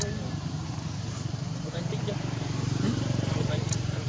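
A steady low hum with a few short, high, gliding calls over it.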